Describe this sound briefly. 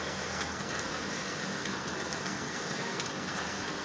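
Computerized flat knitting machines running: a steady mechanical din with a few steady hum tones and faint clicks scattered through it.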